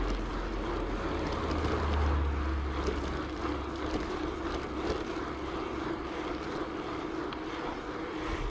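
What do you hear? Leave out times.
Bicycle in motion.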